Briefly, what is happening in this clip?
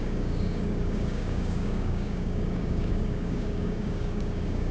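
Steady low mechanical hum with a constant drone, with faint sounds of hands working a soft bread dough on a steel worktop.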